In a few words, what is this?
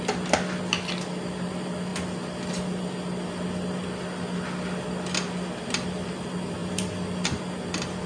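cable connector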